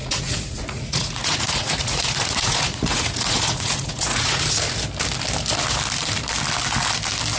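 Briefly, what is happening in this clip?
Clear plastic cellophane sleeve crinkling as it is handled, in stretches broken by short pauses.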